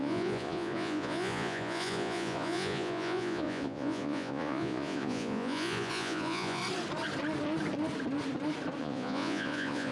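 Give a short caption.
Nissan 180SX's 1JZ straight-six being driven hard.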